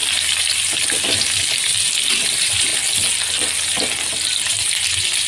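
Sliced garlic, shallots and red chilies sizzling in hot oil in a wok, stirred with a spatula that scrapes and taps against the pan now and then.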